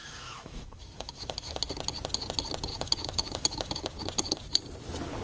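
Rapid light clicking and rattling of small metal airgun parts being handled as the FX Wildcat's tube connector and adapter are worked apart by hand. The clicks come thick and fast from about half a second in and thin out near the end.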